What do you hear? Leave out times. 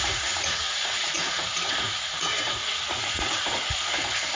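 Chopped onions, tomatoes and green chillies sizzling in mustard oil in a metal kadai while a metal spatula stirs and scrapes the pan with scattered light clicks.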